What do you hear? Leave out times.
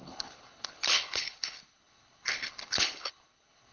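Sharp metal clacks of a Beretta 92-series pistol slide, from a 92FS Inox, being fitted onto an M9A3 frame and worked on its rails. There are about six to eight clacks at uneven gaps.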